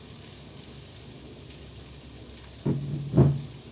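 Chicken, bacon and vegetables sizzling on a Blackstone gas flat-top griddle: a steady frying hiss, with two short voice sounds about three seconds in.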